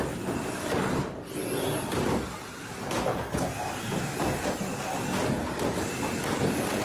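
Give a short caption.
Radio-controlled demolition-derby cars driving and ramming each other on a plywood floor: motors and tyres running with repeated knocks and clatter of plastic bodies colliding.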